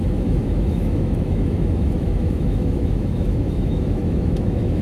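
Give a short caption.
Steady cabin noise of an Airbus A320 airliner: a deep, even rumble of engines and airflow with a faint steady hum, and a couple of faint ticks.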